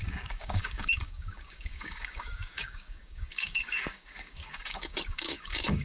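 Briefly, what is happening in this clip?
Irregular knocks and clatter of hand-line fishing gear and hands on a small wooden fishing boat.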